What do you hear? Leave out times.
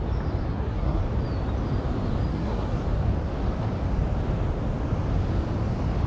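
Steady rushing noise of a mountain stream or waterfall, with no breaks or distinct events.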